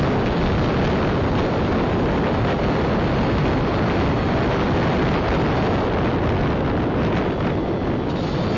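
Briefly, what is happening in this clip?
Steady wind buffeting on the microphone over a Yamaha DTR 125 two-stroke trail bike riding along at speed, the engine and the rush of air blending into one loud, even noise.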